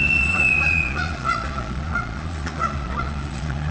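Canada geese honking at a distance: one long, high, thin call lasting about a second at the start, then several short, faint honks, over a steady background hiss.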